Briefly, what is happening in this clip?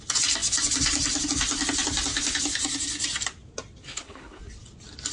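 Hand scuff-sanding of an MDF jewelry box.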